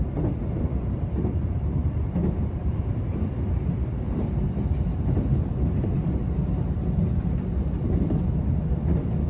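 Steady low rumble of a moving passenger train, heard from inside the carriage: wheels running on the rails.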